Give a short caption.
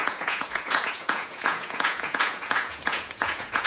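A group applauding.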